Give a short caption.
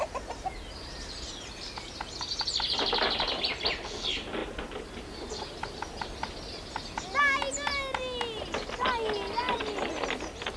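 Farmyard ambience fading in from silence: hens clucking in short bursts and birds calling.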